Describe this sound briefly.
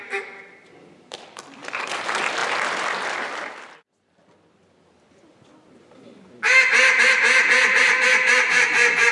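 Hand-held duck calls blown in competition, mimicking a live duck: strings of quacks, some drawn out and some in fast chattering runs.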